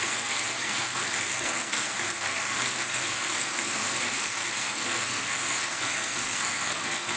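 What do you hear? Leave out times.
Tap water gushing in a strong spraying stream into a black plastic bath tub already partly full, splashing steadily into the standing water.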